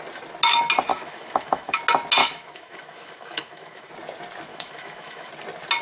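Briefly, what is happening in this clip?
A spoon clinking and scraping against a pot and a ceramic baking dish as meat sauce is ladled out and spread.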